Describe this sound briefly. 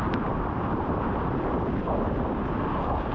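Steady, heavy wind rumble on the microphone mixed with rushing water, as a Nacra 20 racing catamaran sails fast in strong wind.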